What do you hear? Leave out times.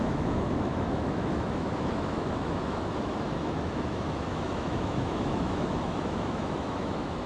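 Ocean surf breaking and washing up a sandy beach.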